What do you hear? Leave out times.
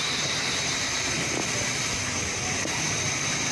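Large band saw running and cutting wood: a loud, steady hiss with a high whine.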